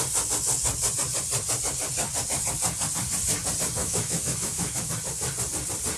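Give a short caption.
A train running.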